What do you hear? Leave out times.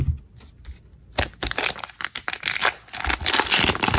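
A foil-laminate trading-card booster pack wrapper being torn open.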